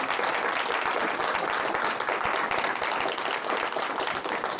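Audience applauding, many hands clapping together; the applause starts all at once and thins out slightly near the end.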